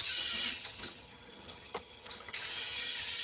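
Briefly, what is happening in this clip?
K'Nex ball machine running: plastic balls clicking and clattering through the tracks and lifts in a quick, irregular stream.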